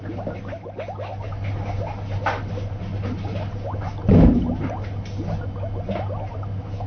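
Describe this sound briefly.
Kitchen counter handling while making coffee.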